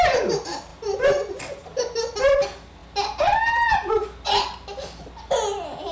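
A little girl laughing hard in a string of high-pitched bursts.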